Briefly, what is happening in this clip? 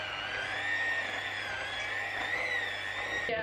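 Electric hand mixer running with its beaters in a glass bowl of cookie dough, a steady whine that wavers slightly in pitch.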